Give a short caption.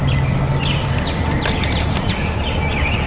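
Birds chirping with short, repeated notes over a steady low outdoor rumble.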